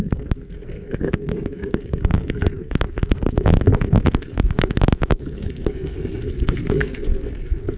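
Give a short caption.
Muffled water sounds, gurgling and sloshing, with a run of clicks and knocks.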